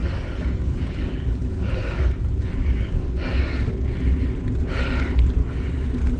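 Wind rumbling on the microphone of a moving bicycle, with the rider's heavy breathing coming in regular breaths about every second and a half.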